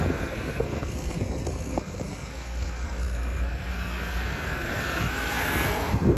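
Road traffic on a wide road: a white van drives past close by, its engine and tyre noise swelling to a peak about five and a half seconds in and then falling away quickly. Wind buffets the microphone throughout.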